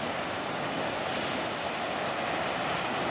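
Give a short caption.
Sea surf breaking and washing against a rocky shore.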